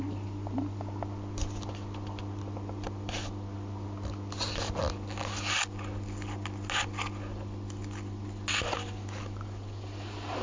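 Samsung WF9700N3W front-loading washing machine on its wool wash, the drum turning slowly with a load of wet blankets: a steady low hum with scattered short crackling noises.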